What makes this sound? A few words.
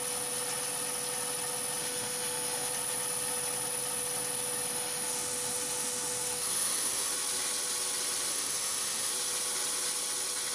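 lathe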